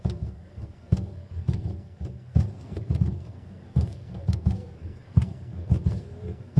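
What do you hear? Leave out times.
Polynesian drum group beating large skin drums.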